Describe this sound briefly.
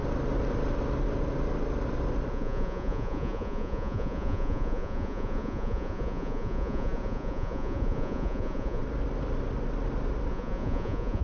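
Honda Africa Twin CRF1000L's parallel-twin engine running at a steady highway cruise, heard from the rider's seat with heavy wind rush on the microphone.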